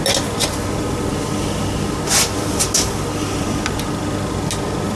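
A craft knife picking at the backing of self-adhesive tape on clear plastic window strips: a few faint clicks and one short scratch, the sharpest click about three seconds in.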